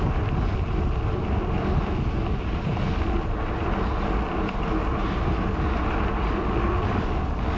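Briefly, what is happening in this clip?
Wind rushing over the microphone of a camera carried on a moving bicycle: a steady, fairly loud low rush.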